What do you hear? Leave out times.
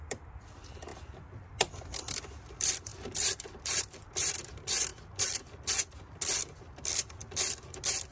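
Hand ratchet with a socket clicking as it loosens a 10 mm bolt, first a few scattered clicks.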